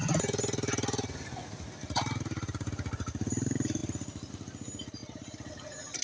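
A motorcycle engine running at low speed, its rapid firing pulses louder in the first half and easing off toward the end, with a sharp click about one and a half seconds in.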